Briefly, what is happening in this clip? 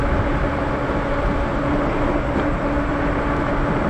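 Lyric Graffiti e-bike's electric motor whining steadily under wind and tyre noise.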